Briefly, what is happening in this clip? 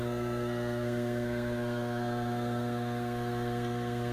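Electrical boxes humming on mains power.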